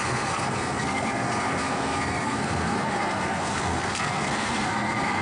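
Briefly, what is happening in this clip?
Steady wind and water noise over open water.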